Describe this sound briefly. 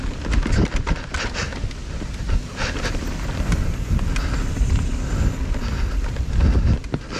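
Mountain bike, an Intense M16, riding fast down a dirt trail: a steady rumble of tyres and wind on the microphone, broken by many quick clatters and knocks as the bike hits rocks and roots.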